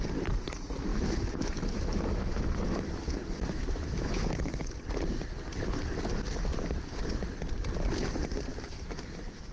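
Mountain bike riding down a rough grassy and stony trail, picked up by a handlebar-mounted camera: wind buffeting the microphone over a low rumble of tyres on the ground, with frequent small rattles and knocks from the bike.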